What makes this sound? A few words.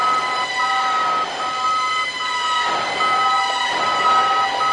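reversing alarm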